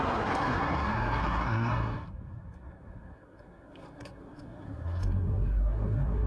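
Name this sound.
traffic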